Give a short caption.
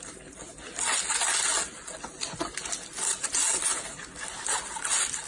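Golden retriever puppies biting into raw cabbage heads: repeated crisp crunching and tearing of the leaves.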